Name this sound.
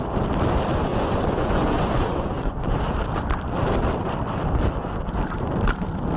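wind noise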